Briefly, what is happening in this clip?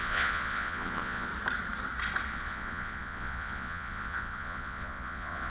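Ice hockey play near the net: skate blades scraping and carving on the ice.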